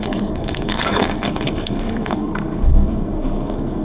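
Foil wrapper of a hockey card pack crinkling and tearing as hands pull it open. The crackling dies away about two seconds in, and a soft low thump follows near the three-second mark.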